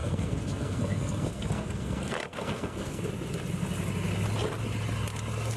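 Armored Chevrolet Suburban on flat run-flat tires driving off-road through brush. Its engine runs steadily under the crackle and snap of branches being crushed, with a brief break about two seconds in.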